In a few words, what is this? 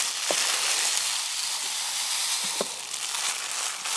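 pouring granules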